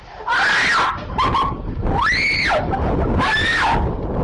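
A child screaming loudly, about four short high-pitched screams in a row, each rising and then falling in pitch.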